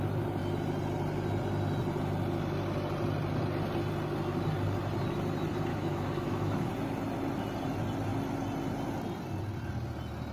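Diesel engine of a backhoe loader or tractor running steadily, its low note changing about three quarters of the way through.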